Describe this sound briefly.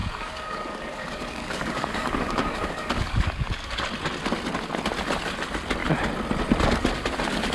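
Nukeproof Giga enduro mountain bike ridden down a rain-soaked trail.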